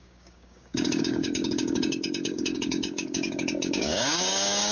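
Two-stroke chainsaw comes in suddenly about half a second in, idling with a rapid patter. About three and a half seconds in it revs up to full throttle, its pitch rising and then holding steady, as the saw is brought up to speed to start a plunge (bore) cut into the tree.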